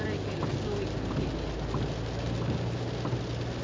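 Heavy rain falling on a car's windscreen and body, heard from inside the moving car over a steady low engine and road hum.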